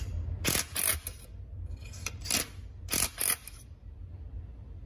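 Sharp metallic clicks, mostly in close pairs, from a Torx driver working the muffler screws on a Stihl MS 362 chainsaw as they are evenly tightened. The clicking stops about three and a half seconds in.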